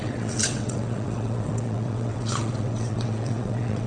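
Apple core being bitten and chewed: a few short, crisp crunches, the loudest about half a second in, over a faint steady low hum.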